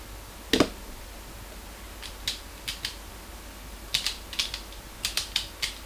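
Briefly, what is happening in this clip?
Pyraminx puzzle being turned fast in the hands, a quick irregular run of sharp plastic clicks as its faces and tips are twisted.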